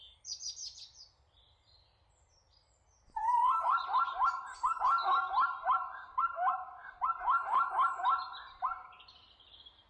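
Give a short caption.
Songbirds chirping and singing in short, scattered phrases.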